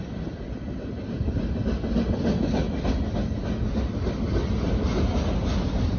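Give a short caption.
CSX freight train's cars rolling past: a steady rumble of steel wheels on the rails with clickety-clack from the wheels crossing rail joints, dipping briefly a couple of times before picking up again.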